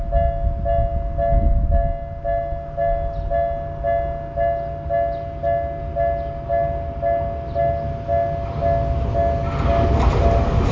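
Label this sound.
level crossing bell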